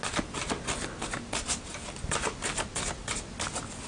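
A deck of tarot cards being shuffled by hand: a quiet, irregular run of card flicks and taps.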